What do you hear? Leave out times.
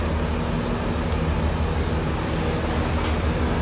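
Steady low drone of a large cruise ship's engines passing close below.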